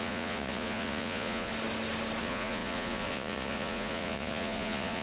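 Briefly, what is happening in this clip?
Horizontal cardboard baler machine running: a steady hum holding one constant pitch under a loud, even mechanical noise.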